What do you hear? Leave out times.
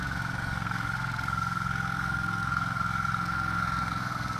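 Engine of a Ditch Witch compact tracked cable plow running steadily under load as it pulls conduit through the ground, with a steady whine over the engine note.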